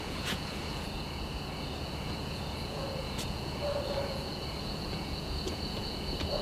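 Crickets chirping in a steady, faint high trill, with a few soft clicks.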